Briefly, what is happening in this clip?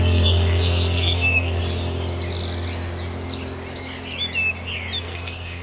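Birdsong, many short chirps, over a steady low hum.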